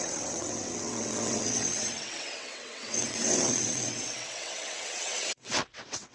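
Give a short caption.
A power tool running against a concrete block wall, in long loud runs with short breaks.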